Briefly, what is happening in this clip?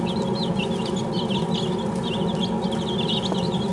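A brood of six-day-old chicks peeping constantly, many short high chirps overlapping without a break, with a few sharp clicks.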